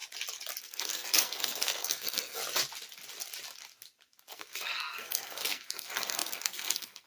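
Clear plastic packaging bag crinkling and tearing as it is pulled open and stripped off a plush toy. The crackling runs on densely, with a short break about halfway.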